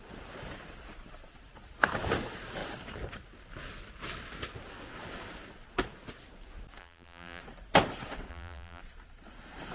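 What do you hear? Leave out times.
A blade chopping banana plant stalks.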